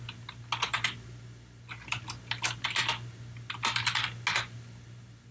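Computer keyboard typing: keystrokes clicking in short, irregular bursts with brief pauses between them as a word is typed.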